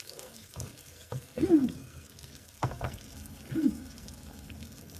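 Steady sizzle of food frying on an electric stove, with a wooden spoon stirring scrambled eggs in a stainless-steel saucepan. A couple of sharp knocks and a few short squeaky scrapes of the spoon against the pan stand out.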